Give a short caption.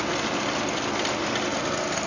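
Kalamazoo 9" x 13" horizontal bandsaw running, its blade cutting through a large round metal tube.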